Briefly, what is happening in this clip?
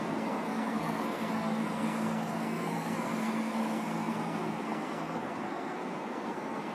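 Steady traffic noise from busy multi-lane highways below, a continuous wash of tyres and engines, with a faint low engine hum that comes and goes.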